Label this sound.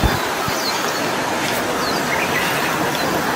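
outdoor ambience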